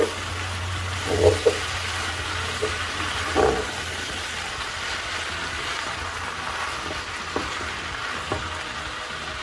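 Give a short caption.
Mixed vegetables sizzling in a non-stick pan while a wooden spatula stirs them, with frequent short knocks and scrapes of the spatula against the pan.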